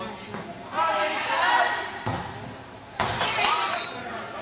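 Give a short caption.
Spectators' voices and calls echoing in a large indoor soccer hall.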